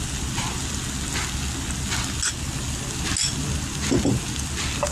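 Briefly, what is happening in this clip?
Chopped onions and tomato frying in oil in a non-stick pan, sizzling, while a wooden spatula stirs and scrapes them about the pan.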